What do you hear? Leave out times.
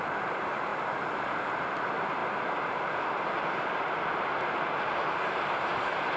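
VL80K electric locomotive hauling a freight train of tank cars, approaching: a steady rushing running noise with a faint high tone, slowly growing louder.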